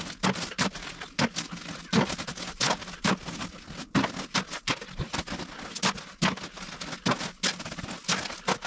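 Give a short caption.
Broken floor rubble tossed by hand into a steel wheelbarrow, piece after piece.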